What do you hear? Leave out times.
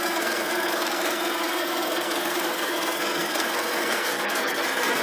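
Domestic sewing machine on a quilting frame running steadily, free-motion stitching a stipple pattern.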